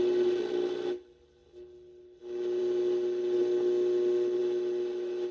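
Magnavox handheld radio tuned across the AM band, played through a record player's speaker: static with a steady whine. It cuts out about half a second in, comes back loud about two seconds in, and drops away again near the end as the dial turns.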